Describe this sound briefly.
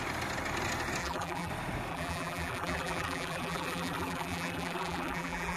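Sonalika tractor's diesel engine running steadily under load while driving a rotavator through soil.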